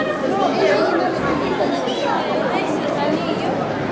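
Indistinct chatter of many wedding guests talking at once in a large hall, with no single voice standing out.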